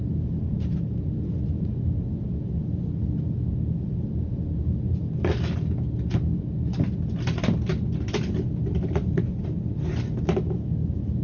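Things being handled and set down: a scatter of short clicks and knocks starting about halfway through, over a steady low hum.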